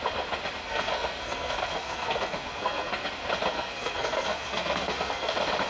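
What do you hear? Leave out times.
A three-car diesel railcar train running past, its wheels clattering over the rail joints and its engines droning.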